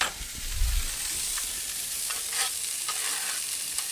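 Food sizzling on a hot Blackstone griddle, a steady hiss, with a dull thump about a second in and a few light clicks and knocks in the middle.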